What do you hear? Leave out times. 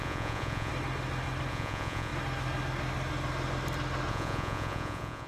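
International Harvester tractor's diesel engine idling steadily, heard from the rear by the hydraulic remotes.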